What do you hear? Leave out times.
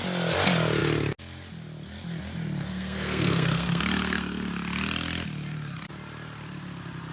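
Kawasaki KLX110 pit bike's four-stroke single-cylinder engine revving up and down as it is ridden on a dirt track.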